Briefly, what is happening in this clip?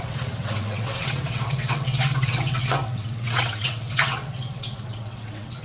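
Water splashing and dripping in a metal basin as hands scoop it over and wash a newborn monkey, in many short irregular splashes.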